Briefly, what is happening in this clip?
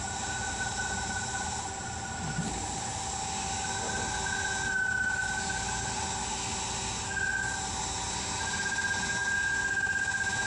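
Variable-speed wood lathe running steadily in reverse, its electric motor giving a constant whine.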